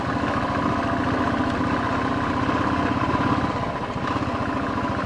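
Motorcycle engine running steadily at low road speed, with an even, rapid pulsing beat. It eases off briefly about three and a half seconds in.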